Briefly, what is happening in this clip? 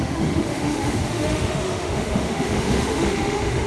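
Kintetsu 3200 series electric train accelerating away past the platform. Its traction motors give a whine that rises in pitch, over the rumble and clatter of the wheels on the rails.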